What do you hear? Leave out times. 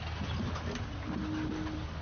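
Suzuki Samurai engines running at low revs as the rigs crawl over boulders, the low rumble swelling and easing with the throttle.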